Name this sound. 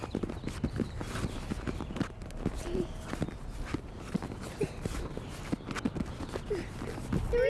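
hands on mat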